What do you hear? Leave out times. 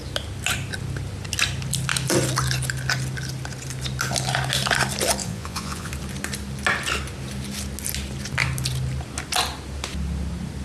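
Slime being stretched, squished and poked by hand in a glass dish, giving sticky clicks and pops.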